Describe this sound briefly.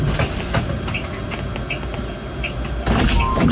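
Driverless electric shuttle bus pulling up at a stop.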